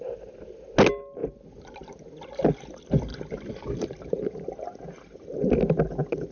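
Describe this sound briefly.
Speargun shot taken underwater at a pike.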